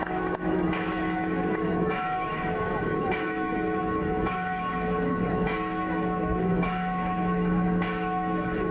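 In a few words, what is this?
church bell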